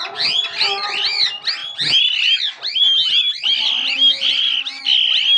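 Small parrots, conures and parakeets, chattering: many quick, high, overlapping chirps, several a second, with a few longer calls in the second half.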